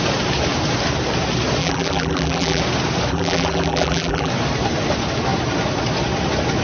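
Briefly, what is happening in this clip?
Case IH 2388 combine running steadily while threshing sunflower: a constant diesel engine and machinery noise with a low hum underneath.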